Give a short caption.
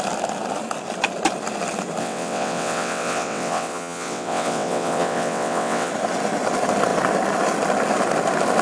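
Skateboard wheels rolling on rough concrete, a steady grinding rumble, with a few sharp clacks of the board along the way.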